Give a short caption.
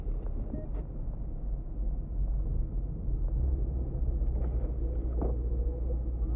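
Car engine and road noise heard from inside the cabin as the car pulls away and accelerates.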